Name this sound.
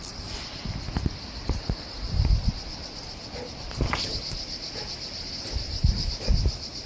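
insects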